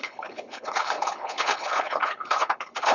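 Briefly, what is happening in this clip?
Cardboard and clear plastic packaging of a boxed vinyl figure being handled and opened: a run of rustling, scraping and crinkling.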